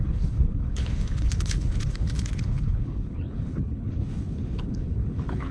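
Water splashing and trickling around a canoe on a river, with a busy patch of splashes and clicks from about one to two and a half seconds in, over a steady low rumble.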